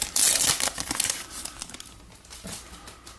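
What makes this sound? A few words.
card pack wrapper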